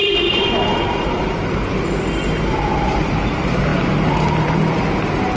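Vehicle traffic in an enclosed concrete car park, engine noise echoing steadily, with a short car-horn toot just at the start.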